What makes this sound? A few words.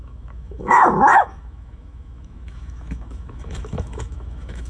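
dog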